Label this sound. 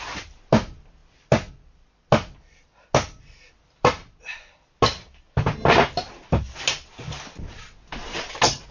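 power tool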